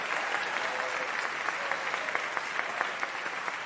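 Concert audience applauding: a dense, even patter of clapping that thins toward the end into more distinct individual claps.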